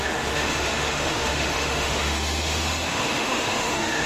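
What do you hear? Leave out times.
Farm tractor engine running steadily under load while towing a heavily loaded log trailer. Its low, even note drops out briefly and comes back a few times.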